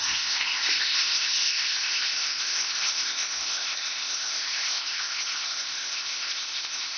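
Tofu cubes going into hot oil in a wok and frying, a loud, steady sizzle that starts suddenly as they hit the oil.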